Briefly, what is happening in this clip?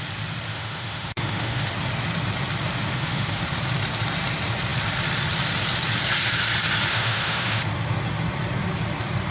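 Pork belly sizzling and bubbling in its sauce in a pot on a gas stove as it is stirred with chopsticks, over a steady low hum.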